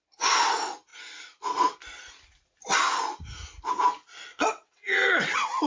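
A man's forceful exhales and short strained grunts, about one a second, from the effort of the last reps of a set of barbell reverse curls.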